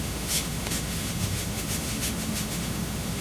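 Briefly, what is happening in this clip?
Dragon Ball Z trading cards handled and sorted by hand.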